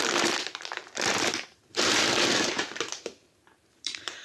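Plastic crisp packets crinkling as they are handled, in three bursts with short pauses between, the longest starting about two seconds in, then only faint rustles.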